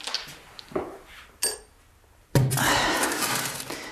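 Metal stock pot knocking a few times as it is lifted, then about two and a half seconds in a sudden rush of dye liquid pouring and splashing, which tails off.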